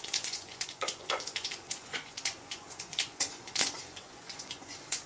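Black mustard seeds spluttering with dried red chillies in hot mustard oil in a kadai: irregular sharp pops and crackles, several a second, the sign that the tempering oil is hot enough. A spatula stirs through them near the end.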